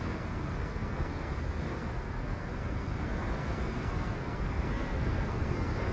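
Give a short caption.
Steady rush of sea surf breaking on the shore, with wind buffeting the microphone.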